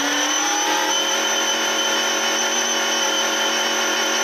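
Portland 1750 electric pressure washer running under load, its motor and pump giving a steady whine with spray hiss, while the gun sprays through a 3.0 nozzle into a lidded bucket at about 925 PSI. The pitch rises slightly in the first second, then holds steady.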